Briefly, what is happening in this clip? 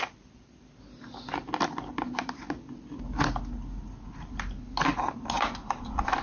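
Hard plastic toy kitchen pieces being handled: scattered clicks, taps and short scrapes of plastic on plastic.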